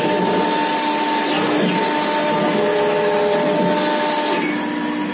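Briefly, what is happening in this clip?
1325 CNC router with a single 5.5 kW spindle carving a board.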